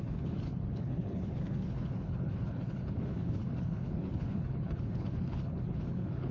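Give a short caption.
Motorcycle engine running steadily at cruising speed, with road and wind noise.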